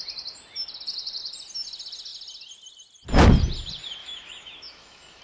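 Birds chirping and trilling in quick high runs, broken about three seconds in by a single sudden loud swoosh with a deep thud, a transition effect laid over the cut.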